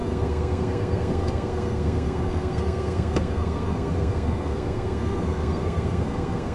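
Steady cabin hum of a twin-engine business jet idling on the ground, with a constant whine over a low rumble, and a faint click about three seconds in.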